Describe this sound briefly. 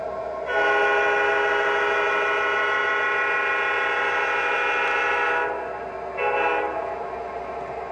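Model Norfolk Southern SD60M diesel locomotive's onboard sound system blowing its horn.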